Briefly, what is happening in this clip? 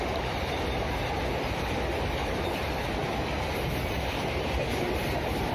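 Freight train passing close by.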